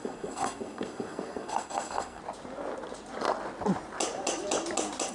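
Airsoft guns firing: single shots about a second apart, then three in quick succession, then a faster string of sharp shots, about seven a second, near the end.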